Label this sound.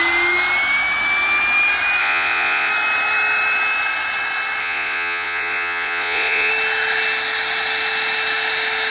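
trim router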